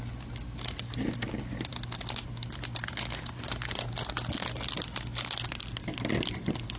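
Foil blind-bag packet crinkling in the hands and being snipped open with scissors: a quick, irregular run of crackles, with one louder crackle about six seconds in.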